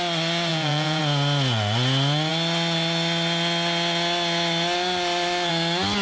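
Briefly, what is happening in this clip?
Large two-stroke chainsaw revved up and down several times.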